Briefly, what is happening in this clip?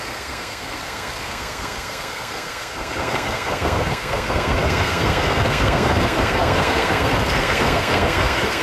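Fishing boat under way.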